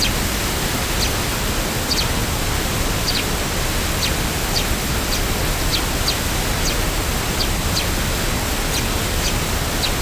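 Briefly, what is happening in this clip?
Sparrows chirping.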